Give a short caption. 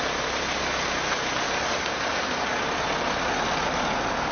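Cat CT630LS road train's diesel engine pulling away and driving by, a steady low rumble with road and tyre noise.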